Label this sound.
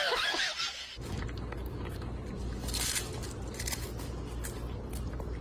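laughter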